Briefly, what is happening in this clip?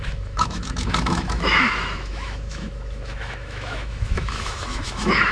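A man breathing hard while hauling hand over hand on a rope under a heavy load.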